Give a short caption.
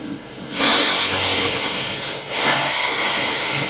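A man breathing heavily.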